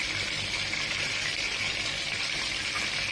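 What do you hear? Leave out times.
Silkie black chicken pieces deep-frying in oil in a wok over low heat: a steady sizzle, with a few light clicks of a slotted metal ladle moving against the pan.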